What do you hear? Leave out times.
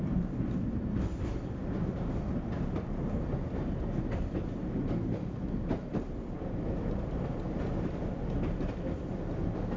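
Tram running along the track, heard from inside the car: a steady rumble of wheels on rails, with scattered clicks and knocks at the rail joints.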